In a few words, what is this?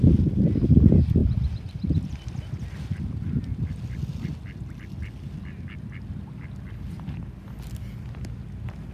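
duck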